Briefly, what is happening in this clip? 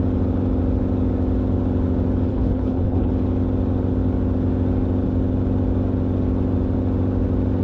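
Enstrom helicopter in cruise flight, heard from the cabin: a steady, even drone of engine and rotors with a fixed low hum and several steady tones, unchanging throughout.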